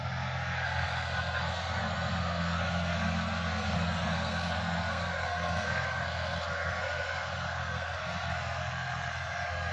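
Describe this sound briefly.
Sonalika DI-50 RX tractor's diesel engine running steadily under load as it pulls a rotary tiller through the soil.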